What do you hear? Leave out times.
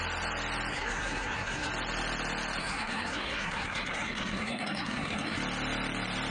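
Electric power saw running steadily as it cuts through a countertop along a traced outline for an oven opening.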